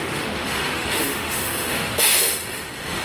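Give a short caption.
A long freight train's wagons rolling past at low speed, wheels rumbling and clattering over the rails.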